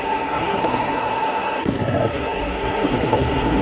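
Electric hand mixer whipping cream in a glass bowl, its motor running with a steady whine. A little under halfway the whine breaks and climbs back to a slightly higher pitch, with a light rattle of the beaters in the bowl.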